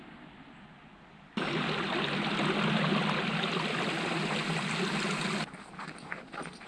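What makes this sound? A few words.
creek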